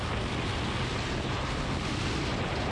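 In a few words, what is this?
motorcycle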